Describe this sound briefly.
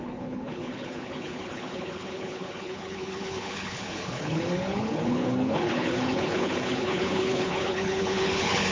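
An engine revving and accelerating.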